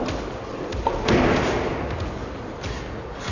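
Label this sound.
bowling ball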